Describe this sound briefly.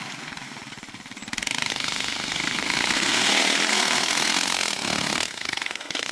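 Yamaha Raptor 660 quad's single-cylinder four-stroke engine revving hard as it is ridden over a motocross track, the engine note rising and falling with several abrupt drops.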